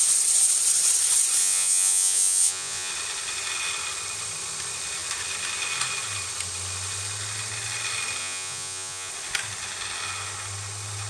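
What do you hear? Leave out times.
Bench grinder running while a steel polearm blade head is ground against the wheel.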